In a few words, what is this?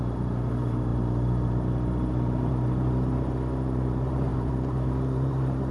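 motorcycle engine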